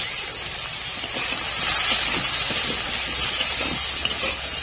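Cubed potatoes frying in oil in a wok, a steady sizzle, with a few light scrapes of a metal spatula as they are stirred.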